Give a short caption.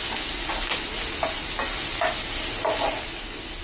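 Wooden spatula tapping and scraping in a non-stick frying pan as small onions, dried red chillies and garlic are stirred, over a faint sizzle of frying in oil.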